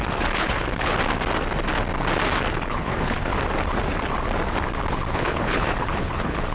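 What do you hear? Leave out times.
Kawasaki Ninja 650 motorcycle under way on the road: a loud, steady rush of wind on the microphone with the parallel-twin engine running underneath.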